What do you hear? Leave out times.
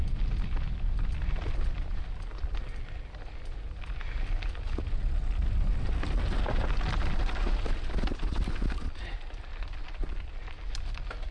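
Heavy wind rumble on a ride-mounted camera's microphone while riding a bumpy dirt trail, with scattered crackles and knocks from the ground and brush.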